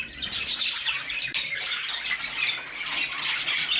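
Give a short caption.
A flock of budgerigars chattering and warbling without pause, a dense tangle of high chirps and calls.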